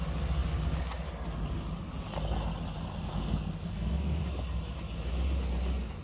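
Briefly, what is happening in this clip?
Off-road vehicle engine running at crawling speed over slickrock, its revs rising and falling as it works over the rock.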